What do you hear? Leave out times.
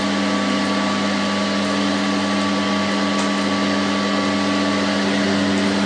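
Steady hum with a faint fizzing hiss over it from a Lush Cinders bath bomb dissolving in bath water.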